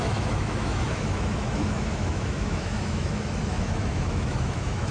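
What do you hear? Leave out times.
Steady street traffic and engine noise with a low steady hum, as from a sightseeing bus moving through city streets.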